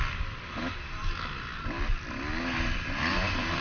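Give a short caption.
Motocross dirt bike engine revving up and down as the rider accelerates, shifts and backs off around the track, heard from a helmet-mounted camera.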